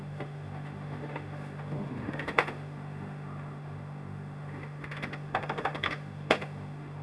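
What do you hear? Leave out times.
Steady low hum of a running IBM PS/2 P70 computer.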